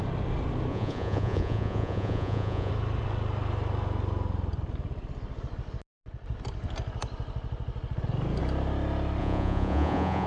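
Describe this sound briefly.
Motorbike engine running under wind noise on the microphone while riding.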